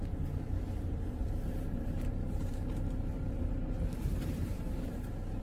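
Steady low rumble inside a car cabin as the car drives slowly over a rough, unpaved dirt road: engine and tyre noise, with the car bouncing over a broken road surface.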